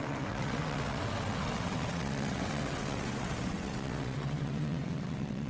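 A 1970 Chevrolet Chevelle SS's 396 cubic-inch V8 running as the car drives by on a wet road: a deep, steady engine note with tyre hiss that swells in the middle.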